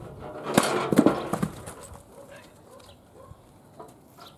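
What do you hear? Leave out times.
A dog barking in short bursts, with a few sharp knocks as a homemade spring-loaded lever log splitter's blade strikes and splits birch rounds.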